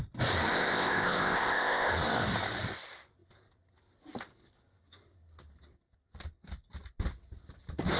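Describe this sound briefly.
Handheld power tool cutting the opening for a pet door in a door.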